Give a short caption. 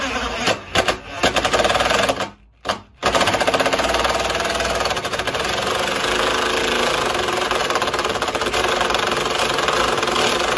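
DeWalt 20V cordless impact driver hammering a 2.5-inch screw at an angle through a joist hanger's side hole into the beam. It starts in a few short runs, stops briefly.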